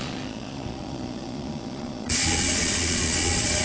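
Tokyo Metro 8000 series subway train running in the tunnel, heard from inside the car as a steady hum and rumble. About two seconds in, a loud hiss starts suddenly and lasts about a second and a half.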